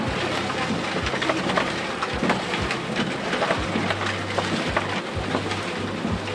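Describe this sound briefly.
Oyster shells clattering and rattling against each other as they are sorted.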